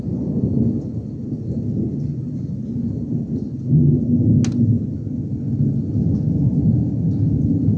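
Thunder rumbling on and on during a thunderstorm, swelling louder about four seconds in.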